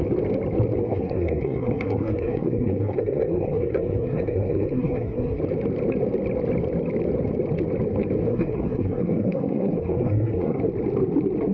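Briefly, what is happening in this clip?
Steady, muffled underwater rumble heard through a camera's waterproof housing, with faint scattered clicks. Air bubbling out of the surface-fed diving helmets adds to it.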